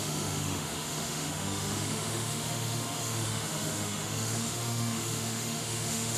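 A steady low mechanical hum with a hiss over it, as from a fan-driven machine running without pause.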